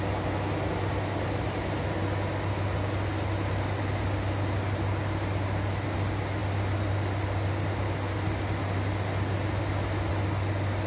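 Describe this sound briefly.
ATR 72-500 turboprop in flight, heard from inside the cockpit: a steady low drone from the propellers and engines over a constant hiss of airflow and cabin air.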